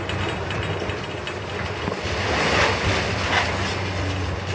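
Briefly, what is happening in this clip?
Building demolition by crane and wrecking ball: the crane's engine running with a steady low hum under continual rattling and crashing of falling masonry and debris.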